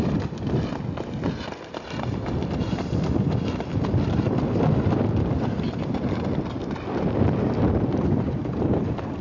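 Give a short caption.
Hoofbeats of a trotter in harness going at a trot on a dirt racetrack.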